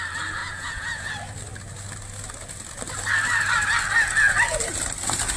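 A pair of kambala racing buffaloes and their jockey splashing through a flooded mud track, the hiss of splashing water growing from about halfway in. Shrill warbling calls sound over it at the start and again in the middle.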